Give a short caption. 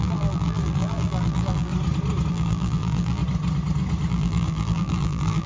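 Sixth-generation Camaro drag car running loud and steady on the starting line after its burnout.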